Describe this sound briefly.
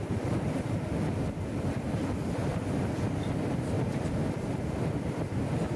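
Steady cabin noise inside an Airbus A320-family airliner during its descent: jet engines and airflow past the fuselage, heard as a loud, even, low rumble.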